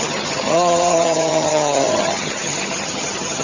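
Steady rush of a waterfall. About half a second in, a man's voice draws out one long, slightly falling sound for about a second and a half.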